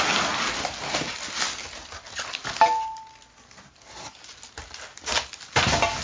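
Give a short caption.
Cardboard box being slit open with a pocket knife and its flaps pulled and handled, a run of rustling, scraping and knocks.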